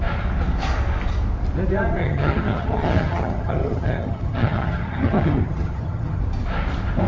Puškinova ulica, Maribor, Slovenia - corners for one minute
one minute for this corner - puškinova ulica 3